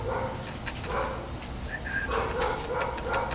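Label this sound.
puppy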